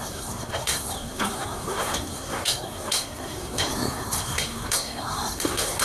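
Irregular sharp taps and clicks, about a dozen, as a paintbrush strikes the canvas and the paints during fast painting.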